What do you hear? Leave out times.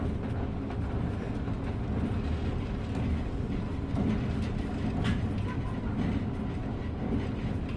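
Running sound inside a JNR 183-series electric train's motor car (MoHa 182): a steady rumble of wheels and MT54 traction motors under the floor, with a few clicks over rail joints.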